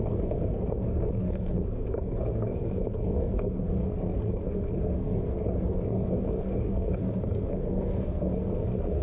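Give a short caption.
Steady, loud rumble of wind on the microphone and a cyclocross bike rolling over rough off-road ground during a race.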